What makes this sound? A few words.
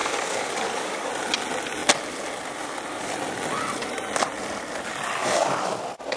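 skateboard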